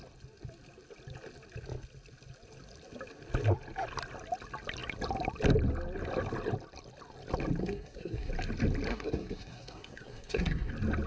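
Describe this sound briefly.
Muffled water sloshing and gurgling around an underwater camera held just below the sea surface.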